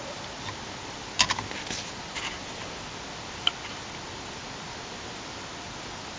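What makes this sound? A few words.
hiss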